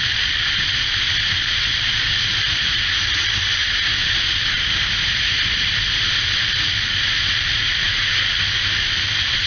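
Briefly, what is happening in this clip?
Steady wind rush over the microphone with a low engine drone underneath, from a motorcycle cruising at a constant speed.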